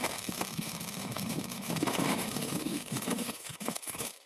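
Small-wheeled scooter rolling over uneven, bumpy concrete, its vibration rattling through the handlebar phone mount: a dense clatter with scattered sharp knocks, easing off near the end.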